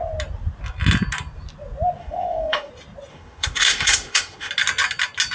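A dove cooing twice, two short calls a couple of seconds apart. A sharp metal knock comes between them, and from about three and a half seconds in there is rapid metallic clicking of tools being worked on the cage fittings.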